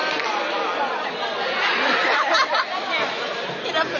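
Several men talking and calling out over one another in a large gym, with louder shouts about halfway through.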